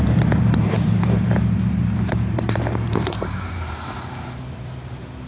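A steady low mechanical hum from a running motor, easing off a little past the middle, with a scatter of sharp clicks in the first half.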